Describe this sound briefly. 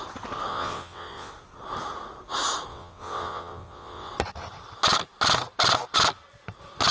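Airsoft rifle firing close to the microphone.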